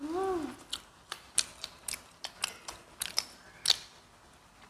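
People chewing pizza with open-mouthed, crisp crunching clicks scattered throughout. About a quarter of a second in, a short hummed "mm" rises and falls in pitch, the loudest sound.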